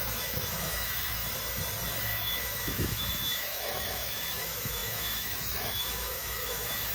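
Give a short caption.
Dyson V10 Animal cordless vacuum running with its rotating brush head worked over car carpet.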